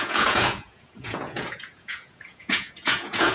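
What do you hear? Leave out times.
Handling noises at a workbench: several short rustling, clattering bursts of hands rummaging among hardware and tools.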